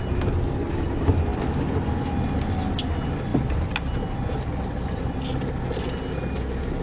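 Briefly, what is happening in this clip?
Heavy truck engine of a Sisu E12 480 slurry pump-loader (Mack engine) running steadily.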